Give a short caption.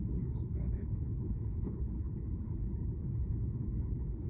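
Steady, loud cabin noise of a jet airliner, engines and rushing air heard from inside the cabin, as the plane descends on approach with its flaps extended.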